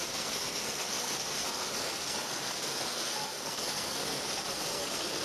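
Whitewater pouring over a river fall and rapid, a loud steady rush.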